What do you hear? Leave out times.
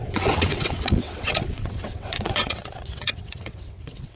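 Hooked pike thrashing at the water's surface on the line, making a series of sharp, irregular splashes.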